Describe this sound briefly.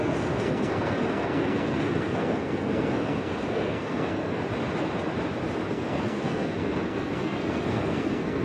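Freight train cars, covered hoppers and tank cars, rolling past close by.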